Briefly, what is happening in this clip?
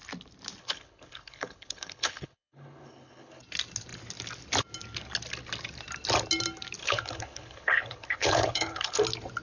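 Hands squeezing and kneading slime: sticky squelches with many sharp clicks and crackles.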